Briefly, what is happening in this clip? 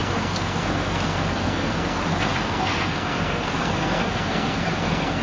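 Steady city street traffic noise with a low engine hum.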